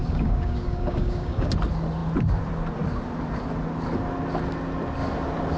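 Electric trolling motor humming in on-and-off stretches as the boat is held along the bank, with a sharp knock on the boat about two seconds in and a few lighter knocks near the end.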